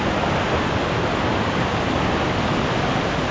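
Rocky mountain stream rushing over small cascades: a steady, even rush of water.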